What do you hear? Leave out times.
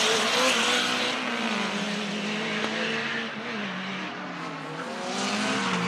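Tuned Renault 5 GT Turbo race car's 1.4-litre turbocharged four-cylinder engine, heard from trackside as the car laps the circuit. The engine revs up and falls back again and again with gear changes and lifts for the corners.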